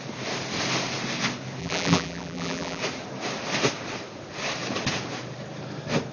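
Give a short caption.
Bean bag rustling in irregular bursts as a dog shifts and digs about on it.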